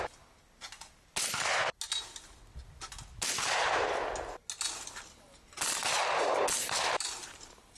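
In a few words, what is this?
shotgun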